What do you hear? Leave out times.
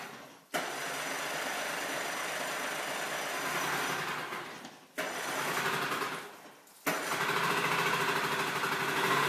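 70 hp Evinrude outboard motor started with the key.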